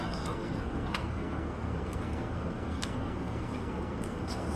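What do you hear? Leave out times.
Close-miked wet mouth sounds of someone chewing and sucking on a whole cooked octopus: soft smacking and slurping hiss with a handful of sharp sticky clicks, over a steady low hum.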